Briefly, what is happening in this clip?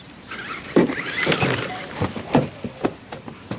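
HPI Crawler King RC rock crawler with a 35-turn electric motor driving and towing a small wheeled cart over dirt and twigs: motor and gear whine mixed with crunching and rattling. A few sharp knocks come first.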